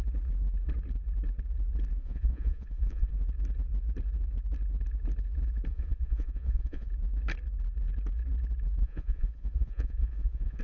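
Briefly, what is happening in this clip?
Steady, heavy wind rumble on a camera mounted on a racing wheelchair moving fast round a track, mixed with the rattle of the chair's wheels and frame, and a few sharp clicks.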